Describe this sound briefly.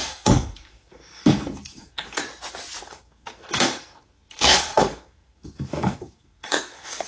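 Nerf N-Strike Blazin' Bow being shot repeatedly: the pull-back-and-release spring plunger firing its big foam arrows, with arrows smacking into the target and wall. It makes about twenty sharp thumps and smacks, often two in quick succession.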